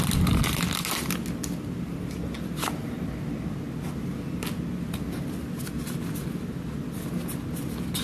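Foil trading-card booster pack wrapper crinkling as the cards are pulled out, for about the first second. Then quieter handling of trading cards being slid and flicked through, with a few faint clicks.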